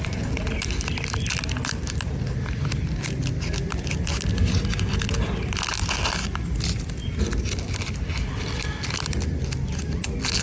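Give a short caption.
Lollipop wrappers being peeled off and crinkled by hand: scattered crackles and tearing.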